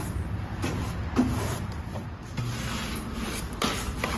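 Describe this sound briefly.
Plastic-bristle broom sweeping light snow off concrete and wooden stair treads: repeated brushing strokes.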